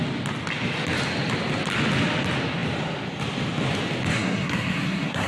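Basketballs bouncing on a hardwood gym floor: sharp, irregular thuds about every second, echoing in the large hall.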